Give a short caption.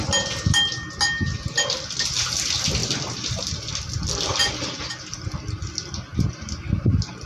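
Hands handling a cardboard flashlight box and sliding it open: a rustling, scraping hiss of cardboard with scattered clicks.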